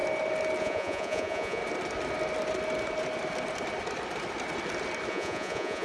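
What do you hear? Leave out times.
Model diesel locomotive pulling a train of loaded coal hoppers along the track: a steady motor hum and wheel rumble with a few held whining tones.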